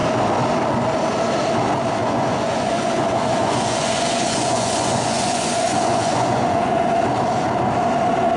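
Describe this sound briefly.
N700-series Shinkansen pulling out of the platform, its motor whine rising steadily in pitch as it gathers speed, with a rush of air and wheel noise as the cars slide past.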